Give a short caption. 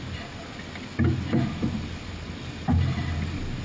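A sailing yacht under way in light wind.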